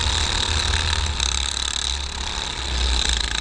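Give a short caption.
Dirt kart engines running hard at racing speed, heard from onboard a kart in a pack, with a steady high whine and a heavy, uneven wind rumble on the microphone.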